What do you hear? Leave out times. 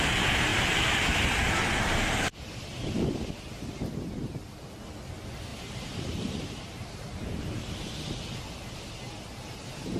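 Cyclone-force wind and driving rain, a loud steady rush with wind buffeting the phone's microphone.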